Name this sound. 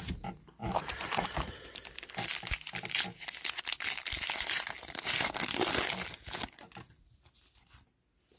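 card pack wrapper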